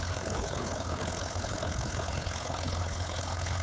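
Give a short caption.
1951 Oliver crawler tractor's engine running steadily under load as it drags a weighted pulling sled, a low, even drone.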